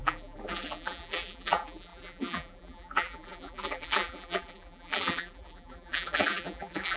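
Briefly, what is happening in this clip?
Paper and plastic packaging being unwrapped by hand.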